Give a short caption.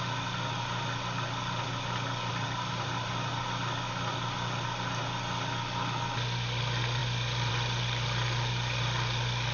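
A salvaged washing machine induction motor with a two-speed centrifugal clutch starts and runs with a steady electric hum and whir.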